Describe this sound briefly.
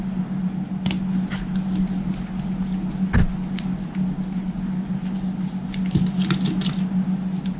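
Small clicks and taps of a screwdriver and fingers working on a cassette deck's metal tape mechanism and circuit board.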